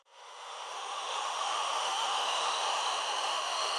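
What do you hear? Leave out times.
Model trains running on the track: the small electric motor whines while the wheels clatter over the rails, and the whine rises slowly in pitch. The sound drops out several times for a moment.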